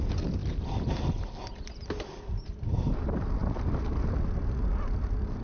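Wind buffeting a bike-mounted action camera's microphone while cycling, along with tyre rumble and rattling from the bicycle over a rough road surface. About one and a half seconds in there is a brief lull with a few sharp clicks.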